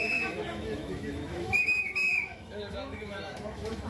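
A whistle blown in short shrill blasts of one steady high pitch, one at the start and two close together about two seconds in, over the chatter of a dense crowd.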